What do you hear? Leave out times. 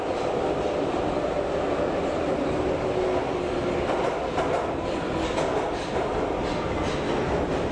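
Metrowagonmash metro train running at speed in a tunnel, heard from inside the car: a steady loud rumble of wheels on rails with a faint wavering whine.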